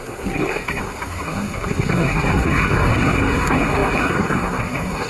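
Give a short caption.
Scuba diver breathing through a regulator, heard underwater.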